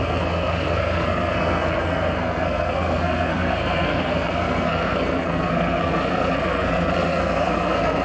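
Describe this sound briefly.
AgustaWestland AW169 twin-turbine helicopter hovering close to the ground, with a steady low rotor beat under a turbine whine.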